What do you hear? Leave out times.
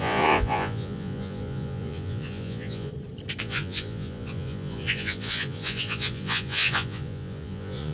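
Hands handling a smartwatch and its packaging.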